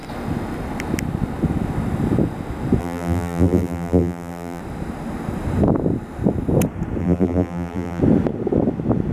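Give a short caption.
Wind buffeting the camera microphone in irregular gusts.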